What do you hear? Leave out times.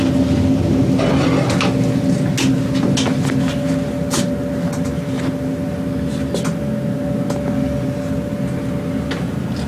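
Traction elevator cab travelling up its shaft: a steady hum with a couple of steady tones, and scattered light clicks and ticks.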